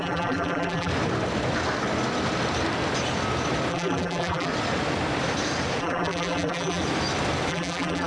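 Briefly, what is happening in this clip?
Komatsu PC228 hydraulic excavator's diesel engine and hydraulics running steadily under load as it digs and moves rocks.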